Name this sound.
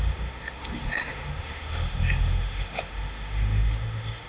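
mouse and keyboard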